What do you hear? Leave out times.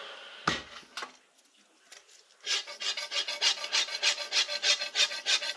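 A few light handling clicks.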